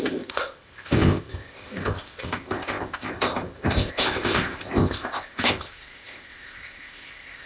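A run of irregular knocks and thumps for about five seconds as someone gets up from a tiled bathroom floor and moves about. After that they stop, leaving quiet room tone with a faint low hum.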